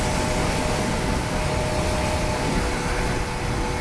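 Motorcycle riding at a steady speed: heavy wind noise on the helmet microphone over an engine hum that holds a few steady tones.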